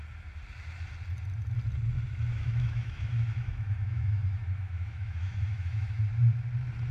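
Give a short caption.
Wind buffeting an action camera's microphone as a skier speeds down a groomed run, with the skis hissing over the corduroy snow.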